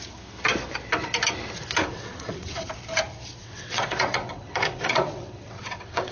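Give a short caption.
Wrench working on the fittings of a Beckett oil burner: irregular metallic clicks and taps with short pauses between them.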